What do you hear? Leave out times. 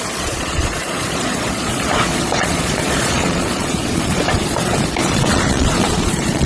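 A pan of shrimp, string beans and squash simmering with a steady faint sizzle, stirred with a wooden spatula that scrapes and taps the pan now and then.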